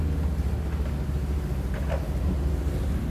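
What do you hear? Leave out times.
Mercedes T1 van's engine running steadily with a deep drone, heard from inside the cab while the van drives through muddy puddles. Mud and water splash against the body and windscreen.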